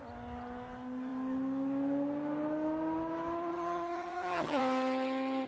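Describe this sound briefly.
Honda CB1000R inline-four with a loud aftermarket exhaust, its DB killer removed, accelerating hard through the gears.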